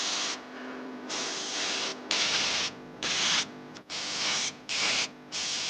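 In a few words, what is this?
spray gun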